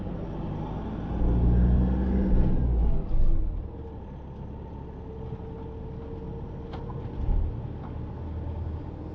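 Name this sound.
motorhome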